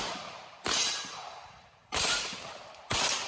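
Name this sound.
gunshot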